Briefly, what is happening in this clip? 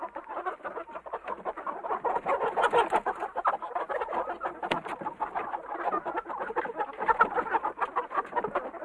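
A busy chicken coop: many hens clucking and calling at once in a continuous, overlapping din that rises and falls in loudness.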